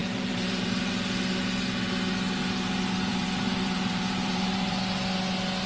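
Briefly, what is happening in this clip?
Sany STC800 mobile crane's diesel engine running steadily, heard from inside the cab while the crane holds a tower section on its hook.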